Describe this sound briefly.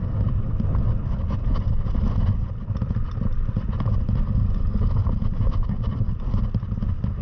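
Steady low rumble of wind and rattling from a downhill ride over rough ground.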